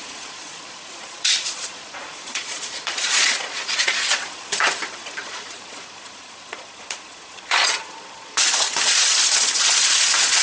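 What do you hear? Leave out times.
Plastic packing wrap being pulled off and handled. A few sharp clicks and knocks come first.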